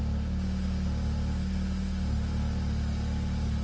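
2018 VW Golf R's turbocharged 2.0-litre four-cylinder idling, heard from inside the cabin as a steady low hum.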